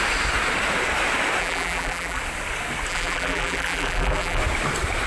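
Small waves washing onto a sandy beach, each wash a hiss that swells and fades: one at the start, another about three and a half seconds in. Wind rumbles on the microphone underneath.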